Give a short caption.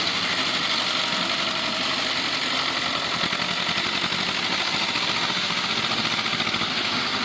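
Farm tractor engines running. First a tractor farther off, with a regular beat, and a few bird calls over a quieter stretch.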